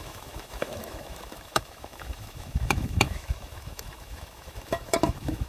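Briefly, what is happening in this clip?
Metal ladle stirring a pot of milk over a wood fire, with a few sharp metal-on-metal clinks of the ladle and lid against the pot, over a low rumble of wind on the microphone.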